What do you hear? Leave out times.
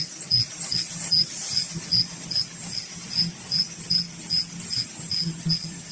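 Automatic KF94 mask production machine running at speed.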